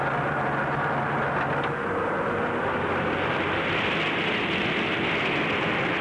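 Heavy vehicle engines running steadily under a constant hiss; the engine hum changes about one and a half seconds in.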